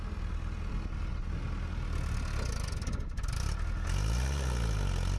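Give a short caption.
Mahindra Arjun 555 tractor's diesel engine working hard under heavy load as it tows three other tractors. The engine note rises and falls several times as the driver revs it and the rear tyres dig in.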